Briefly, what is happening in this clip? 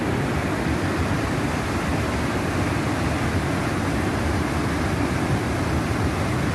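River water rushing over the rock ledges of a wide waterfall, a loud, steady roar.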